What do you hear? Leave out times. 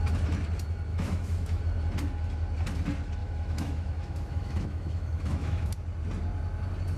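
Diesel-hauled freight train of empty flatcars rolling slowly past, with wheels clicking and clanking over the rail joints and the locomotive's engine rumbling steadily.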